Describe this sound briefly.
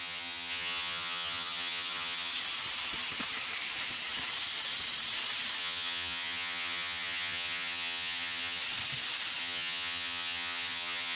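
Marinated pork tapa slices sizzling in hot oil in a frying pan: a steady, high hiss of frying.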